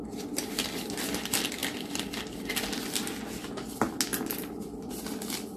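Light, irregular crinkling of thin plastic packaging handled by hand, with a sharper click about three and a half seconds in.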